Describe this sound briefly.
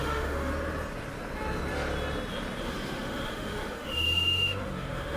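Yamaha MT-15's 155 cc single-cylinder engine running under way in city traffic, with road and traffic noise.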